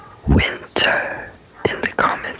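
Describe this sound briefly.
A person whispering close to the phone's microphone in short, quiet phrases.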